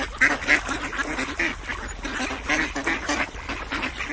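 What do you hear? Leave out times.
Many ducks quacking, their short calls coming thick and fast and overlapping one another without a pause.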